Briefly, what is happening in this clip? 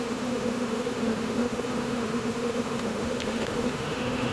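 A swarm of honeybees buzzing around the swarm trap, a steady hum.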